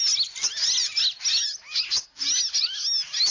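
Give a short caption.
Dense, unbroken high-pitched chirping and fast twittering trills of small birds: a sunbird lure recording that layers the calls of several sunbird species.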